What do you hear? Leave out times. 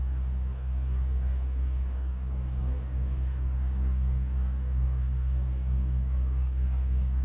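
A steady low engine hum that holds the same pitch and level throughout.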